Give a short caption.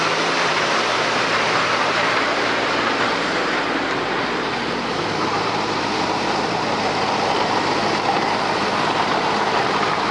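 Engine of a 7¼-inch gauge GP40 miniature locomotive running steadily as it hauls the train, mixed with the noise of the train running along the track.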